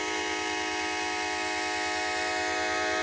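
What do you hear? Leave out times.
Freight locomotive air horn blowing a chord in several long blasts as the train approaches and passes; the chord slides down in pitch as it goes by. Between blasts the low rumble of the train rolling on the rails.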